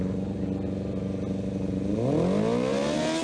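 Stationary motorcycle engine held at high revs with a steady note. About two seconds in it is revved harder, its pitch climbing and then holding higher, while its exhaust glows hot.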